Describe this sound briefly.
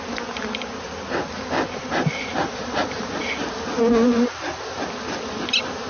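Honeybees from a colony opened for inspection, a mass of them buzzing steadily.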